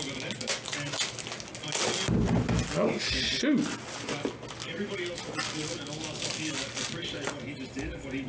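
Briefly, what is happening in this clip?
Trading cards and hard plastic card cases being handled on a tabletop.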